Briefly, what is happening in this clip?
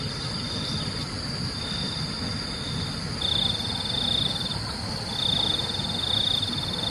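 Insects calling.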